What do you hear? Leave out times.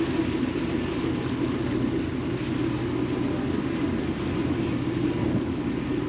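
Steady low drone of a large engine running, unchanging in level.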